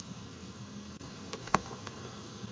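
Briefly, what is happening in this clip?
The electric motor of a Whirlpool rotary vane refrigerator compressor, spinning with its head off, winding down and falling in pitch until it stops.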